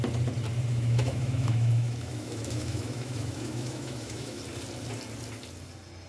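Boiled minced meat being scraped from a steel bowl into a pot of frying onion-tomato masala: a sizzle, with a few clinks of the knife against the bowl, over a low steady hum. It fades toward the end.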